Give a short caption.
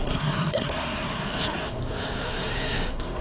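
Close-miked eating sounds of mutton curry and rice eaten by hand.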